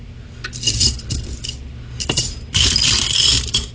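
Small metal gears and embellishments clinking and jingling against each other as a hand rummages through a tray of them. A short bout of clinks comes about a second in, then a louder, busier bout from about two and a half seconds in.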